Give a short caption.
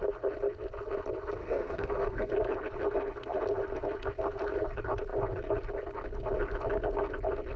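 Underwater recording: a steady hum over a low rumble.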